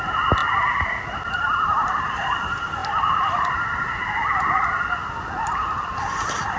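Common loons giving wavering tremolo calls, one quavering call after another, with two birds at different pitches often overlapping.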